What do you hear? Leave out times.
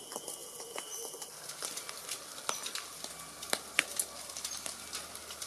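Falling sleet, a mixture of ice, snow and rain, making an irregular patter of small ticks and taps.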